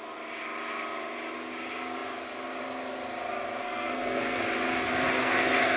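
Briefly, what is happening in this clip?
Diesel locomotive working under power as it approaches.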